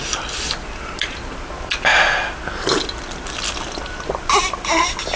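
A man drinking a cold milky drink from a tall glass, with sipping and swallowing sounds and two sharp clicks about a half and one and a half seconds in.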